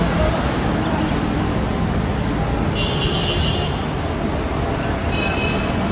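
Steady street din of a large mass bicycle ride moving along a city road, mixed with motor traffic. A high ringing sounds for about a second two and a half seconds in, and again briefly near the end.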